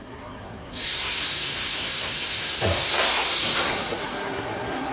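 Compressed air hissing from an AS-14 metro train as it comes to a stop at a station. A steady hiss starts suddenly about a second in; near the middle a low clunk is followed by a louder gush of air lasting under a second, which then settles back into a steadier hiss.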